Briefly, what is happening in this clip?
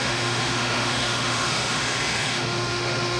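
Table saw with a ripping blade running steadily, making shallow grooves along wooden track stock.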